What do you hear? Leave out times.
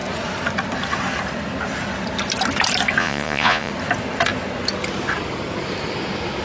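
Steady rush of river water pouring over a low dam. Sharp knocks come in three spells, the last a cluster of several, and they are louder than the water.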